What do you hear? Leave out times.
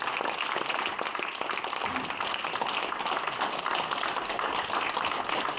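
Audience applause: many people clapping at once in a steady, dense stream of hand claps.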